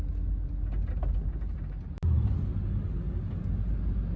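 Steady low road rumble of a moving car, tyre and engine noise heard inside the cabin. It cuts out for an instant about two seconds in and comes back a little louder.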